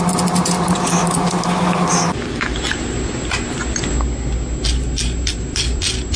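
Small clicks and scratches of a thread spool being handled and fitted into a fly-tying bobbin, with one sharper click about three and a half seconds in.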